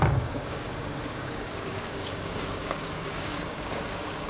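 Marinated minced meat (keema) going into hot oil and golden fried onions in a pot. It lands with a thud, then sizzles steadily.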